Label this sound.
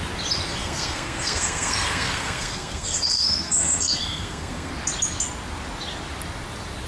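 spoon on dishes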